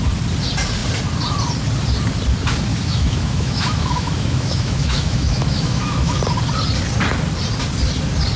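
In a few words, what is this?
chicken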